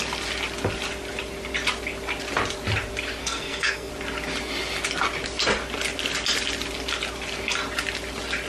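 Two people chewing chicken wings: scattered short wet mouth clicks and smacks over a steady faint hum.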